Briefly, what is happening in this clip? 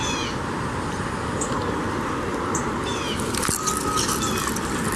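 Wind buffeting the microphone.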